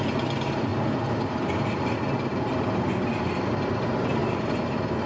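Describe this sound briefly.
White Cap VG2200LJG automatic steam capper running under power: its drive gearing and tabletop conveyor chain make a loud, steady mechanical sound with several steady tones layered through it.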